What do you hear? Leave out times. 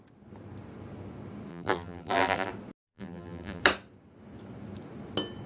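Kitchen knife cutting through a peeled raw potato and striking a wooden cutting board.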